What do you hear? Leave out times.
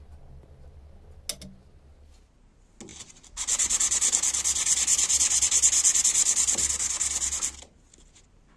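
Bench drill press running steadily while a countersink bit cuts into a brass guard block.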